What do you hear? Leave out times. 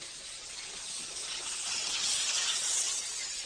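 Glass marbles rolling down a marble run of plastic model railroad track.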